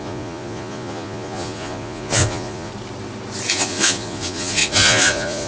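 Sharp clicks and light clatter of soldering tools being handled and set down on a workbench, one click about two and a half seconds in the loudest, a few more and a short rustle near the end, over a faint steady hum.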